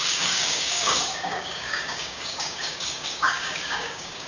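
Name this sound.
water tap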